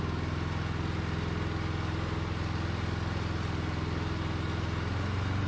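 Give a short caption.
Briggs & Stratton Snow Series single-cylinder engine on a John Deere snowblower running on a freshly fitted replacement carburetor, its speed stepped up and down with the throttle several times. It settles and holds steady at each higher speed, which the owner takes for a good test run.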